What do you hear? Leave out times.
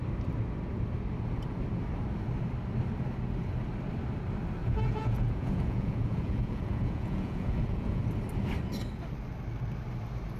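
Steady road and engine rumble heard inside a moving car's cabin.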